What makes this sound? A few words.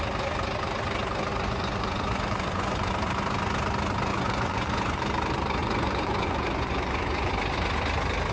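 diesel engine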